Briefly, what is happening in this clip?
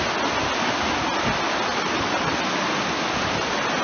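Fast mountain river rushing over rocks in white-water rapids: a steady, unbroken rush of water.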